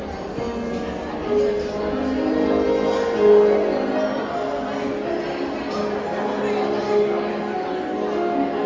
Café Slavia, Old Town, Prague-Prague, Czech Republic - Café Slavia, Prague